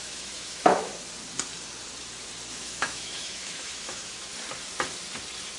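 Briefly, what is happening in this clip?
Chicken sizzling steadily in a frying pan while it is stirred with a spatula, with a few sharp knocks of the spatula against the pan.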